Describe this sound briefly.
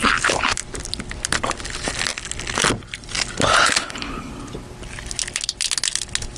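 Close-miked eating of ramen noodles.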